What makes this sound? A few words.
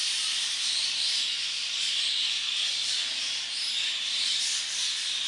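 budgerigar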